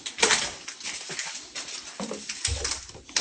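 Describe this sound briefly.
Footsteps walking down a hallway with debris on the floor, heard as irregular faint clicks and knocks.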